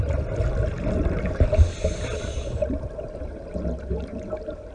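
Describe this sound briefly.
A scuba diver's regulator breathing, heard underwater.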